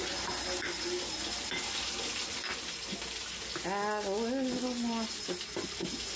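Steak sizzling in a frying pan over running water, with a fork clicking and scraping against a glass bowl as ham salad is stirred. About three and a half seconds in, a short pitched sound rises and then holds for about a second and a half.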